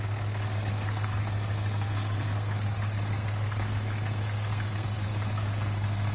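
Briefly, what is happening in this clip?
Case Comfort King tractor's engine idling steadily, an even, constant hum.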